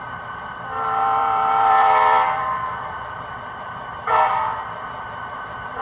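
Model diesel horn from the sound decoder in a Bachmann HO-scale GP35, playing the grade-crossing signal through the locomotive's small speaker: a long blast, a short one about four seconds in, and the start of the final long blast near the end.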